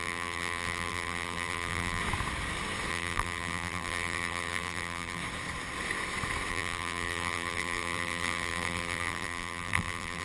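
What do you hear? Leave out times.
Yamaha trail motorcycle's engine running steadily as it rides a rough, muddy track.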